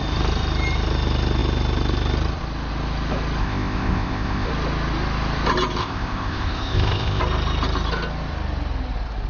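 Small mini skid steer engine running hard under load as its bucket lifts a dump trailer's tongue. It swells twice, each time with a high hydraulic whine, and there is a metallic clank near the middle. The loader can lift the trailer but is too small to pull it.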